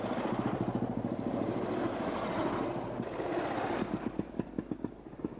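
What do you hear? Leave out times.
Royal Enfield motorcycles going past on the road, their single-cylinder engines thumping in a fast, even beat.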